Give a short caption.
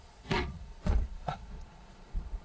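Knocks and thumps from handling things and moving about in a boat's small fiberglass head and cabin.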